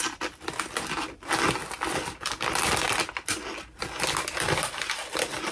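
Foil-lined potato chip bag crinkling as a hand reaches in and moves it, along with the crunching of potato chips being chewed. The crackling comes in irregular bursts and is loudest about two and a half seconds in.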